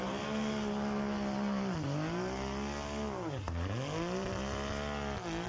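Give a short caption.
Big-tire mud racer's engine revving hard, its pitch climbing and dropping again and again as the driver works the throttle through the mud hole.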